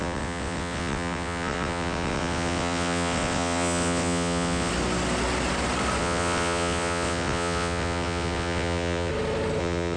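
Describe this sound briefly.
Diesel engines of heavy container tractor-trailers, a UD and a Hino 500, running as they drive past one after another in road traffic.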